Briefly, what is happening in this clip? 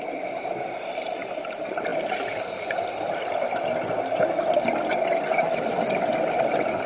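Muffled underwater sound of a scuba dive.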